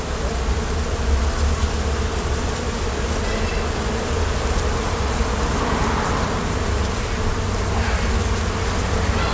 Isny im Allgäu: Hunderte von Bienen im Efeu einer Garagenbegrünung
13. August 2009, 17:25: Hunderte von Bienen hatten sich im Efeu einer Garagenbegrünung versammelt und summten um die Wette. Keine Ahnung, was die da suchten ...
Deutschland, 13 August 2009